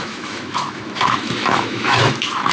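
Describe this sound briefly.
Sea bass being filleted: a serrated knife cuts along the backbone and fingers pull the raw fillet off the bones, making irregular wet clicks, crunches and squelches on a plastic chopping board.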